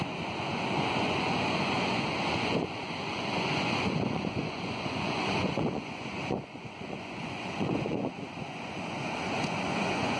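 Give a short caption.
Steady rushing of a waterfall pouring over rock ledges, with wind buffeting the microphone now and then.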